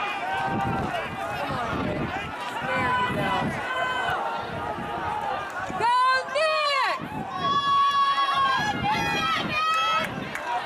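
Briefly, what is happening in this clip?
Several people close by talking and calling out over one another.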